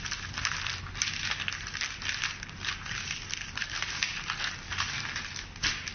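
Sheets of white wrapping paper being gathered, folded and crinkled by hand around a bouquet: a continuous rustling and crackling of paper.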